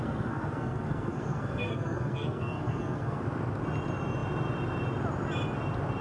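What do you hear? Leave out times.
Dense street traffic of motorbikes and a bus, heard from among the moving traffic: a steady engine and road rumble with wind.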